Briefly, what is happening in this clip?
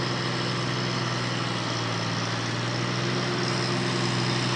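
Sonalika DI 740 III tractor's diesel engine running steadily as it puddles a flooded paddy field on cage wheels, growing louder as it comes closer.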